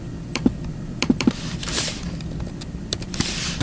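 Computer keyboard keys typed in a few separate clicks, including a quick run of three about a second in.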